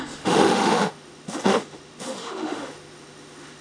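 Embroidery thread, doubled, being drawn through cloth stretched in an embroidery hoop: a rasping swish of the thread pulled through the fabric about half a second in, a short one a little later and a fainter one near the middle.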